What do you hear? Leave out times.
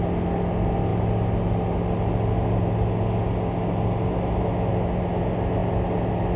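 Rotax 912 Xtra flat-four aircraft engine and propeller running at full takeoff power: a loud, steady engine note held through the takeoff roll and lift-off of a light bushplane.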